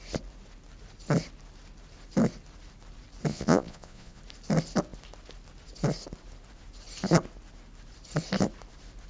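A rabbit grazing, tearing and chewing grass in short crunchy bites about once a second, sometimes two in quick succession.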